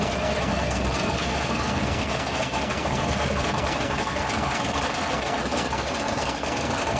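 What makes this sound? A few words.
car engine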